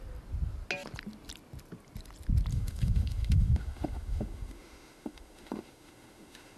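Cooked meat cubes scraped off a wooden spatula onto a sheet of caul fat, then hands handling and folding the fat around them, with small wet clicks and rustles. There is a sharp clatter about half a second in, and irregular low rumbling bursts between about two and four seconds in make the loudest part.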